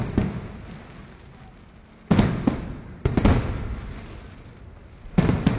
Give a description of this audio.
Traditional Festivals, Fireworks sound, Traffic Sound, Please turn up the volume a little. Binaural recordings, Sony PCM D100+ Soundman OKM II